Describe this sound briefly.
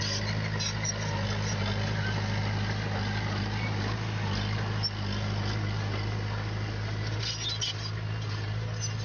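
Bulldozer's diesel engine running steadily.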